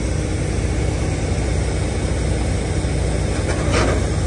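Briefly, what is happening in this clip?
Heavy wrecker tow truck's diesel engine idling steadily, with three short knocks.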